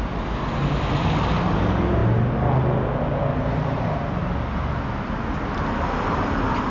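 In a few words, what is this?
wind and traffic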